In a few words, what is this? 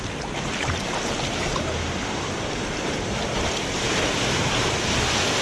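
rushing water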